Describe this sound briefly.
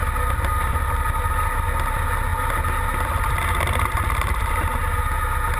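Tractor engine idling low as a Ford pulling tractor reverses slowly up to the pulling sled to be hooked on.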